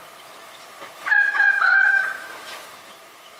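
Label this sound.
bird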